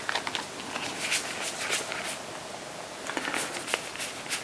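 A string of faint, brief swishes of trading cards sliding against each other as a stack is flipped through by hand.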